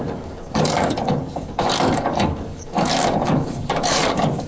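Ratchet wrench clicking in short back-and-forth strokes, about one a second, working a rusty bolt that has been soaked in penetrating oil loose.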